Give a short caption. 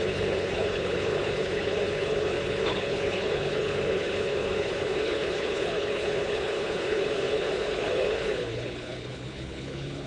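A vehicle engine running steadily at idle.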